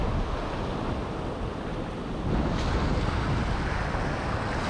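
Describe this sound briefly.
Ocean surf breaking and washing up the beach, with wind rumbling on the microphone. The wash swells louder a few times as waves come in.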